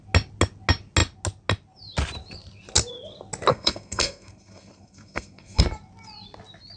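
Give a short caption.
Sharp hammer blows on metal: a few strikes.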